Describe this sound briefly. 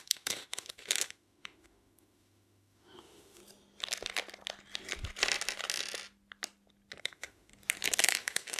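A thin plastic parts bag crinkling and tearing in several bursts as it is opened and its contents are pulled out, with light clicks of small parts being handled. A faint steady hum sits underneath.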